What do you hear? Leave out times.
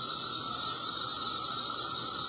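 Mass chorus of 17-year periodical cicadas humming in the trees: a loud, steady, unbroken drone at two pitches, one high and one lower.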